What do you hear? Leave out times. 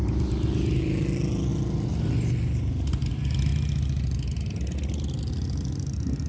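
Motorcycle engines running at low street speed in a slow procession of bikes.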